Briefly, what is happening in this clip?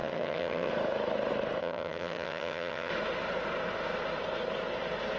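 Airbus H145M helicopter running steadily in low flight: main rotor, Fenestron ducted tail rotor and twin turboshaft engines, with a constant tone over the rotor noise.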